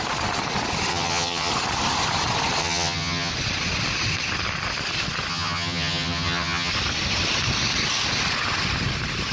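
Rough sea surf washing up the beach, with wind buffeting the microphone in a gusty low rumble. The higher hiss of the surf softens about two and a half seconds in.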